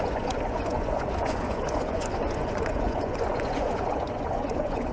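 Steady restaurant room noise, with a few faint light clicks of chopsticks against a china plate as the last of the rice is scooped up.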